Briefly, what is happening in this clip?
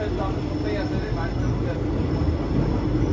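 Passenger train running at speed, heard from an open carriage doorway.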